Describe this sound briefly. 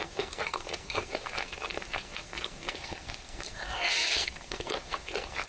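Close-up chewing of sukiyaki beef and rice: a steady run of soft, wet mouth clicks.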